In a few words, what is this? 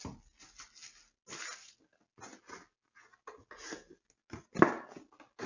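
plastic wrap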